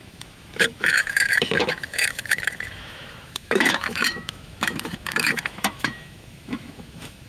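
Metal clinks and rattles as a lid is set onto a metal camp pot and its wire bail handle is swung and knocked against the rim. The clinks come in several short clusters, one with a brief metallic ring about a second in.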